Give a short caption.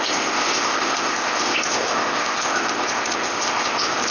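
Batter-coated cauliflower florets deep-frying in hot oil: a steady sizzle full of small crackling pops that grows louder as more pieces go into the pan.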